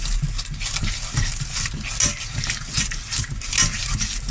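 Nylon whisk working a thick, lumpy bechamel paste of roux and milk in a non-stick saucepan, making repeated soft stirring strokes. A sharper tap comes a little over two seconds in and another near the end.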